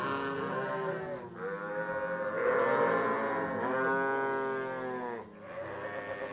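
Livestock calling: a run of about five long, drawn-out calls from several animals, some overlapping, loudest around the middle.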